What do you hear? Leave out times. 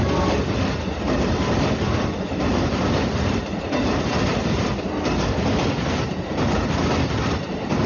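Amtrak GE Genesis P42DC diesel locomotives sound their air horn in several long blasts as they approach a grade crossing.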